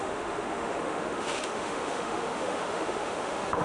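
Steady rushing hiss, with the single sharp knock of a wooden plank being set down near the end.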